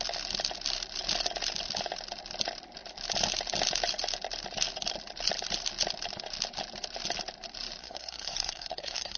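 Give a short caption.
Bicycle rolling over a bumpy grass track, heard through a handlebar-mounted camera: a steady, dense, irregular rattle and clatter of bike and camera mount shaking over the ground.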